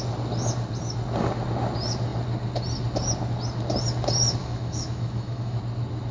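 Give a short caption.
Baby pigeon peeping.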